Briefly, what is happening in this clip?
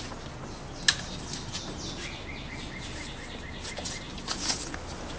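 Scattered clicks and light taps of hand work on new spark plug wires.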